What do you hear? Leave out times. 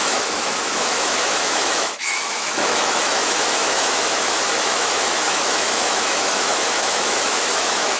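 Electric angle grinder with a cutting disc sawing into a granite countertop along the sink outline: a loud, steady grinding hiss with a few momentary dips.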